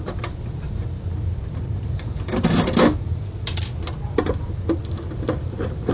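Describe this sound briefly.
Hands handling an XR2206 function generator kit in a clear acrylic case on a desk: scattered small plastic clicks and taps.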